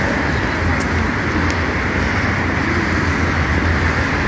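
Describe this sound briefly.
Street traffic.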